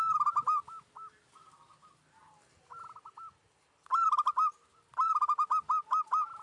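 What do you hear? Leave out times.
Zebra dove (perkutut) cooing in its clear, flute-like voice. It starts with a softer, quick run of even notes.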